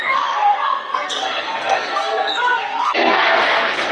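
Basketball game sound in a large gym: the ball bouncing on the hardwood court under a steady hubbub of crowd voices, which grows louder about three seconds in as a shot goes up.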